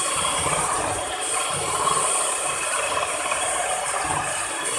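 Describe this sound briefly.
Miyako electric hand mixer running steadily, its twin beaters whipping a homemade ice cream mixture until it is light and fluffy.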